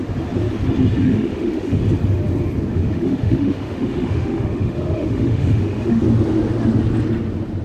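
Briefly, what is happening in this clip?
Train of Corail passenger coaches rolling past at close range, with steady wheel-and-rail noise.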